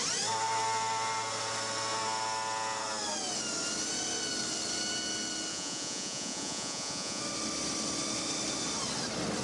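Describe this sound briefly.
CRS-V sonic drill head vibrating the casing, a loud pitched whine that shifts in pitch, to settle the soil against the heat loop tubing.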